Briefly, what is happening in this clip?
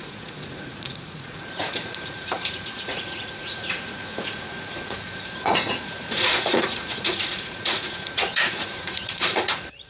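Wood fire crackling and popping in a round metal fire tray, with irregular metallic clinks and knocks as a metal poker stirs the logs and an iron trivet stand is set over the flames.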